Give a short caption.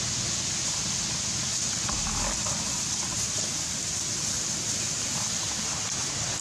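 Steady outdoor background noise with a low rumble.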